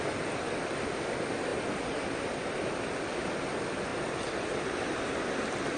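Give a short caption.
River current rushing and rippling steadily past the bank.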